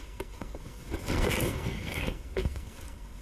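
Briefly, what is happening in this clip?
Durian being handled and eaten close to the microphone: separate crinkling, scraping and tearing sounds.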